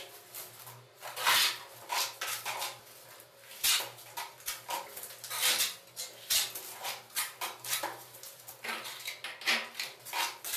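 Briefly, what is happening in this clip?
Steel plastering trowel scraping and spreading wet gypsum plaster on a wall in repeated short strokes, with light metallic clinks, as its flat edge smooths the coat level.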